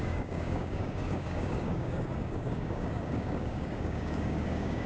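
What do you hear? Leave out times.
A motorcycle engine running steadily at riding speed, with wind buffeting the microphone.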